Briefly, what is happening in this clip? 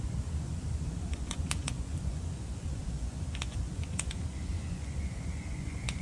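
Gray squirrel gnawing kernels off a dried ear of corn: irregular sharp crunching clicks over a steady low rumble.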